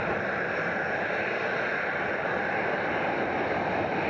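Steady noise of airliner jet engines running at low power as aircraft taxi and idle on the apron.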